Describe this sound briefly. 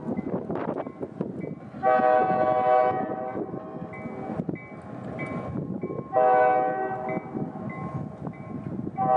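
Freight locomotive's air horn sounding four blasts at a distance, long, long, short, long: the grade-crossing signal. Under the blasts runs the rumble of the moving train.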